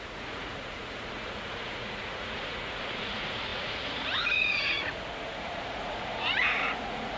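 A Japanese macaque gives two short, shrill cries a second or so apart, over a steady rushing noise.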